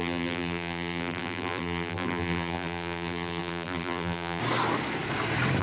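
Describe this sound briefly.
Toyota FJ Cruiser's 4.0-litre V6 idling at a low crawl, revving up in two rising bursts.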